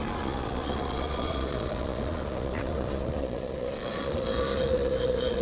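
GoPed GoQuad's small engine heard from on board, its pitch sinking slowly as the machine coasts at low speed, over a steady rumble.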